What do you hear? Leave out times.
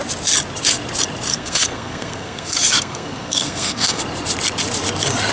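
Steel mortar jointer (slicker) scraping along fresh mortar joints between bricks in a series of short strokes, tooling the joints smooth.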